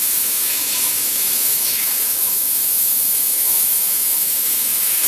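Fiber laser cutting 2 mm stainless steel sheet: a steady, high-pitched hiss of assist gas jetting from the cutting-head nozzle through the cut.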